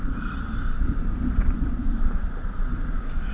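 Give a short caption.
Wind rumbling on the microphone, rising and falling.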